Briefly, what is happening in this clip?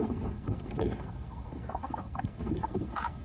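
A flock of hens crowding and scuffling against a chicken-wire fence: irregular taps and scratches.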